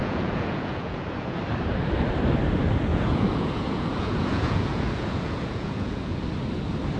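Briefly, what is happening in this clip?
Ocean surf breaking and washing up a sandy beach: a steady rush that swells and eases.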